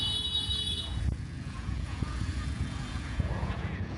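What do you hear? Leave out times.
Busy market background.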